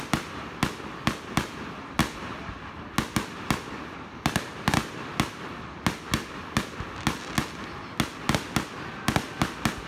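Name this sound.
fireworks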